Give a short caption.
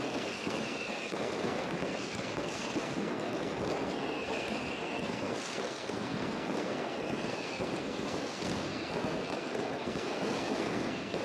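Dense, unbroken fireworks barrage, many rockets and firecrackers going off together in a constant crackle of bangs.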